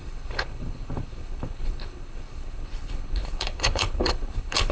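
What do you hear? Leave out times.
Sharp little clicks and taps of toys and packaging being handled.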